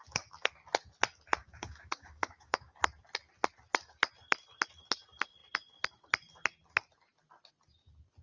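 One person's hands clapping steadily close to a microphone, about three claps a second, stopping about seven seconds in.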